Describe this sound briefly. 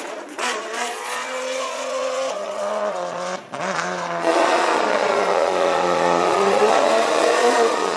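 Racing dirt bike engines running and revving, their pitch rising and falling again and again.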